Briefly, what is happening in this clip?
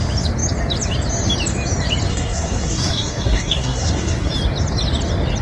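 Birds chirping: many short, high chirps scattered throughout, over a steady low rumble of outdoor background noise.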